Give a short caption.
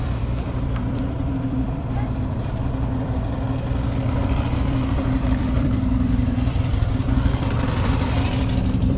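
Steady low hum of an idling engine.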